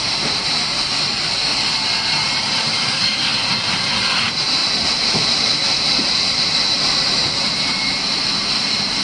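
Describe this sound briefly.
Large vertical band saw running with its blade cutting through a log, a steady hissing whine.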